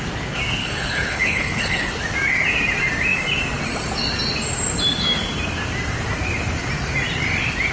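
Several songbirds singing and calling, with short chirps and warbled phrases throughout, over steady outdoor background noise.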